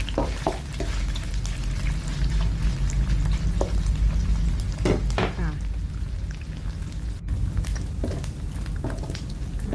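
Cubes of pork belly sizzling steadily in hot oil in a wok as they fry to crisp. A wooden spatula scrapes and knocks against the pan a few times, near the start and about five seconds in.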